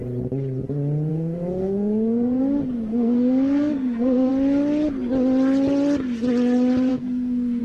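Audi rally hillclimb car accelerating hard, the engine note rising through each gear with three or four quick upshifts, then the driver lifts off and the note drops about seven seconds in.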